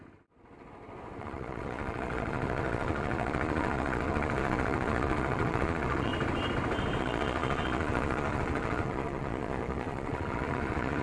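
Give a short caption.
Royal Enfield single-cylinder motorcycle engine running steadily under way.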